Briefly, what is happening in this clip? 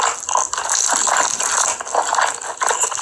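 Close-miked eating of roast chicken: a dense, continuous run of crisp clicks and wet smacks as meat is bitten off and chewed.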